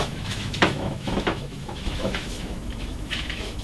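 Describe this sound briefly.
Pencil drawing on paper: irregular scratchy strokes and light clicks and taps.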